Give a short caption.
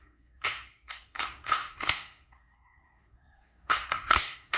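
WE G34 Gen 4 gas blowback airsoft pistol worked by hand with its magazine out.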